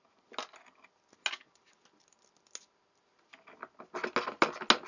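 Metal clinks and rattles of a small steel three-jaw gear puller being fitted over a ball bearing on an electric motor's shaft, ready to pull the bearing off. A few separate clinks come first, then a busier run of clicking from about four seconds in.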